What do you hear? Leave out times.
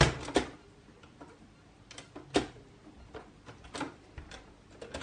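Hermes 2000 manual typewriter being typed on: irregular runs of sharp key strikes with short pauses between them.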